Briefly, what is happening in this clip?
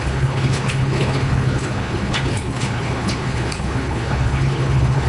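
Wet eating sounds of octopus in sticky adobo sauce eaten by hand: chewing, lip smacking and irregular sticky clicks, over a steady low hum.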